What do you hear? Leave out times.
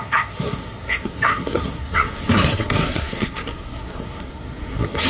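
A dog yipping in short, high barks, often two in quick succession, with spells of rustling in between.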